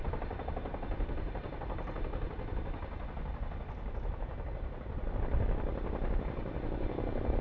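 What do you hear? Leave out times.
RAF Boeing Chinook tandem-rotor helicopter hovering low, its rotors beating with a steady deep rumble.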